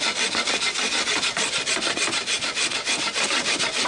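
Stone-ground flour being sifted through a hand sieve: a fast, fairly even run of dry rasping strokes.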